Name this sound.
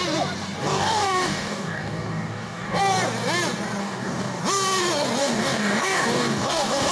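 RC car engine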